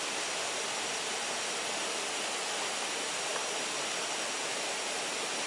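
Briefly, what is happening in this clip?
Steady rushing of a small waterfall pouring into a river pool, an even, unbroken sound.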